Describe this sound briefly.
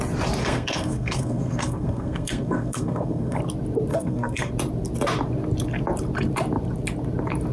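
A person eating a Western Bacon Cheeseburger and french fries.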